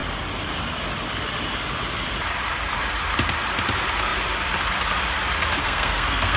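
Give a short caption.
Model trains running on a layout.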